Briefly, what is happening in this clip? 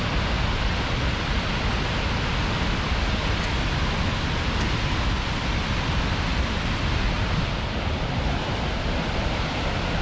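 Skógafoss waterfall: a steady rush of falling water, even and unbroken, with a heavy low rumble.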